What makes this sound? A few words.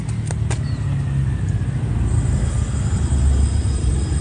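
motorcycle engine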